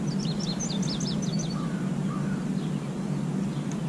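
A bird calling a quick run of about eight short, high chirps in the first half, over steady outdoor background noise and a low steady hum.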